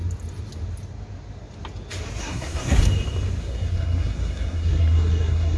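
Mahindra Xylo engine cranked with the key and catching about two seconds in, then settling into a steady idle.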